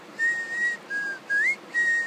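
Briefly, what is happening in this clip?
A person whistling a simple tune in clear, pure notes.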